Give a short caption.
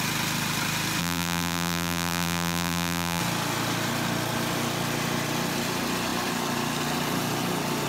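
Single-cylinder gas snowblower engine running steadily under load while the auger chews into a heavy snowbank and the chute throws snow, with a steady hiss of snow over the engine note.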